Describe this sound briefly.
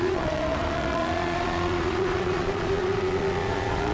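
The Stohr F1000 race car's 1000cc motorcycle engine running loud under load.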